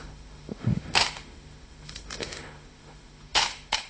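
Go stones clicking faintly as they are picked off the board and dropped back into the bowl: a few scattered light clicks, with a small cluster in the middle and two more near the end.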